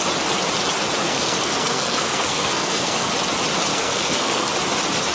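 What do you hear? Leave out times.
Steady rain: an even, unbroken hiss of many drops, with scattered single drops ticking through it.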